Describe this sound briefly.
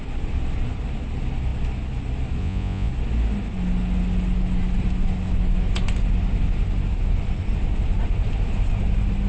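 Inside a moving KMB bus: steady engine drone and road rumble.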